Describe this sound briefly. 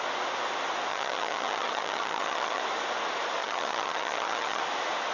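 Heavy rain falling steadily: a continuous, even hiss.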